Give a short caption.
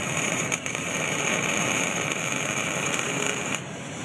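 MIG welding arc crackling and hissing as a bead is run on square steel tubing.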